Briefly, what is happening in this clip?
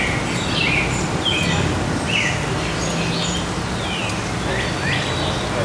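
Several birds chirping and calling in short, quick notes, scattered irregularly and overlapping, over a steady low background rumble.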